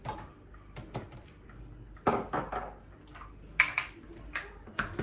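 Kitchenware being handled on a counter: a string of sharp clinks and knocks, with the loudest ones in a cluster about two seconds in and again just before four seconds.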